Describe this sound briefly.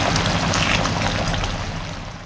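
Curry sauce simmering in a frying pan on a gas stove: a steady crackling hiss of small bubbles popping, with a spatula stirring through the thick sauce.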